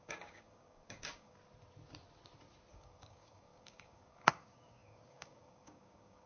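Plastic K'nex rods and connectors clicking as they are handled and fitted together: a scatter of faint clicks, with one sharp snap about four and a half seconds in.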